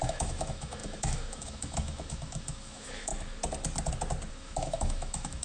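Typing on a computer keyboard: quick, irregular key clicks, with a louder click right at the end.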